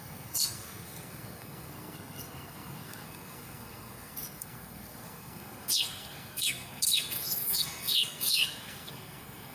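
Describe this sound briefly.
Newborn long-tailed macaque squealing in distress while its mother handles it.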